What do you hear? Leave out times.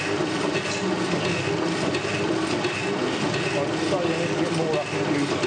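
Power hacksaw running, with a few clicks early on.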